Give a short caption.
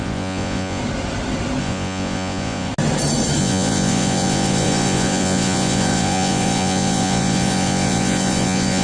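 Sawmill saw cutting cedar timber.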